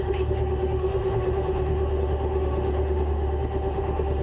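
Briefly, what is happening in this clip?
Light aircraft's piston engine and propeller running at low taxi power, heard from inside the cockpit as a steady drone with a constant hum and a fine even pulsing.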